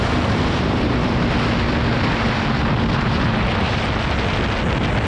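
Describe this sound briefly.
Loud, steady wind noise rushing over the microphone of a motorcycle at road speed, with the engine's steady note underneath.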